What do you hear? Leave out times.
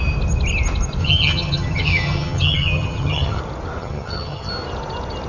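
Many songbirds singing at once, a dawn chorus of short chirps and quick trills overlapping throughout.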